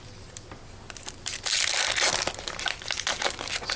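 Foil wrapper of a Magic: The Gathering booster pack crinkling and tearing as it is opened, starting about a second in, a dense run of crackles.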